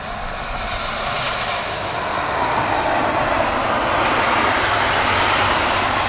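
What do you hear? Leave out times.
Kiha 40 diesel railcar passing by.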